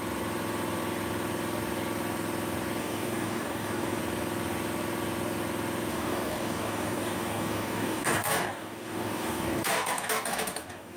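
Steady machine hum, broken near the end by two short bursts of knocking and clatter from hammers being handled.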